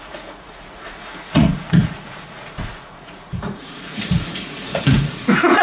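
A toddler's bare feet thudding on a wooden floor as he gets down from a sofa and stamps about. There are a few separate thuds, the loudest two close together about one and a half seconds in and another about five seconds in. Near the end adults burst out laughing.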